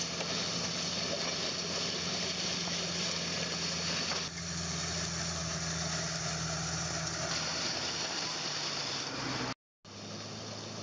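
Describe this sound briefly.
Pickup truck engine running steadily at low speed as it pushes a front-mounted FrontRunner grader through the mud and gravel of a dirt road.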